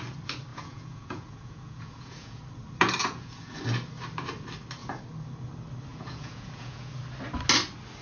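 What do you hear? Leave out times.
Metal jig parts and small hardware being handled and set down: scattered light clicks and clinks.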